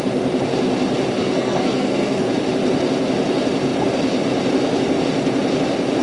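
Steady road noise inside a moving car's cabin: a constant drone of tyres and engine, with a faint low hum running through it.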